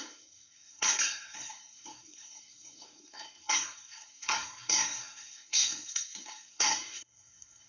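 A metal spoon stirring whole spices in hot oil in a pressure cooker pot, knocking and scraping against the metal in about eight sharp, irregular clanks. A faint sizzle of the oil lies between them.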